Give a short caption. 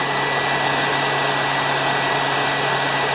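Hot-air reflow station handpiece blowing a steady stream of hot air at 150 °C onto a PLA 3D print: an even rush of air with a thin high whine and a low hum from its fan.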